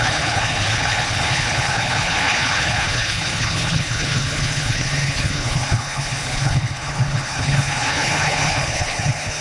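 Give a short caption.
Racing kart engine heard from on board at full race pace. Its pitch climbs steadily on each straight and drops back several times as the kart slows for corners.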